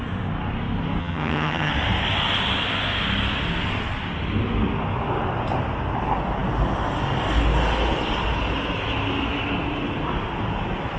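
Street traffic over a steady low rumble, with vehicles passing and the noise swelling twice, about one to four seconds in and again around seven to nine seconds in.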